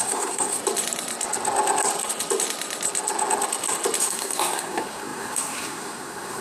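Endodontic handpiece driving a VDW Reciproc nickel-titanium file back and forth in reciprocating motion as it shapes an S-curved canal: a rapid rattling tick with a faint high whine and a few sharper clicks, stopping after about four and a half seconds.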